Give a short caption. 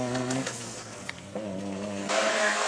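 Rally cars passing close at full throttle, one after another, including a Mitsubishi Lancer Evolution. The engine note rises and dips, and tyres and loose gravel hiss.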